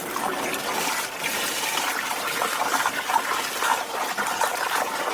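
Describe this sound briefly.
Water running from a garden hose into a large plastic tote, filling it steadily; the water lands on rabbit manure to make manure tea.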